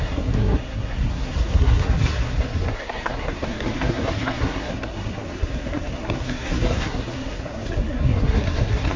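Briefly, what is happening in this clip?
Wind buffeting the camera microphone over the rumble and rattle of a mountain bike rolling fast down a dry dirt singletrack, with scattered sharp knocks from bumps in the trail.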